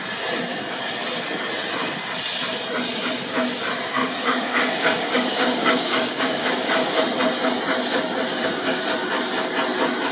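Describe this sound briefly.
Narrow-gauge steam locomotive pulling a train away, its exhaust chuffs quickening as it gathers speed over a steady hiss of steam, with the carriages rolling along the rails.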